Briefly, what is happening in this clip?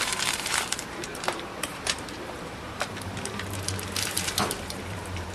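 A thin clear plastic food container crinkling as dry cat kibble is shaken and tipped out of it onto concrete, heard as three bursts of clicking and crackling patter.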